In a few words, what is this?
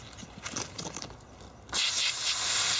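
hose spray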